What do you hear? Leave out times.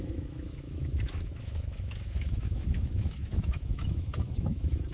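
Outdoor wind rumbling on the microphone, with scattered irregular clicks.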